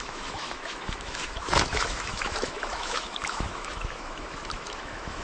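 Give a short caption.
Water of a shallow, rocky river splashing and rippling close to the microphone.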